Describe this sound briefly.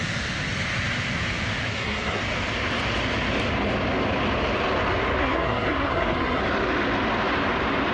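Antonov An-178's twin Progress D-436 turbofans at take-off power as it climbs away low, a loud steady roar.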